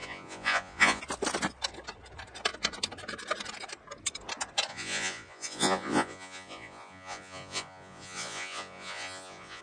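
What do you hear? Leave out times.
Hand work on sawmill parts: irregular clicks, light knocks, scraping and rustling as parts, plastic wrapping and paper instruction sheets are handled.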